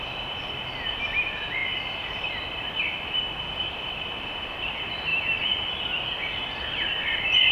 A hidden place
An island in the river
the city is all around
still
the river is listening
to what is thrown into it
to people long ago
and far away
to the one
who came
to listen alongside
even
to you